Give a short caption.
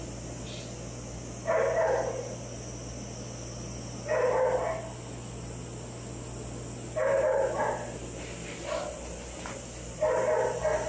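A dog barking.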